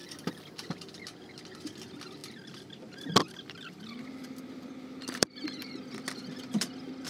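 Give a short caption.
Hand tools working galvanized sheet metal: small scrapes, squeaks and clicks.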